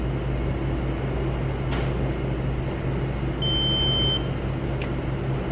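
SystemSURE Plus handheld ATP luminometer giving a single high-pitched beep, just under a second long, about two-thirds of the way in, as its measurement countdown ends and the surface reading is ready. A faint steady room hum lies underneath.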